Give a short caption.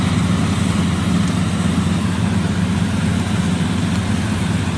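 Gatra rice combine harvester's engine and machinery running steadily as it harvests standing rice.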